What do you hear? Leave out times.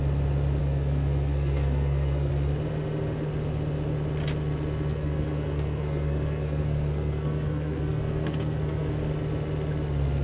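CAT 304CR mini excavator's diesel engine running steadily.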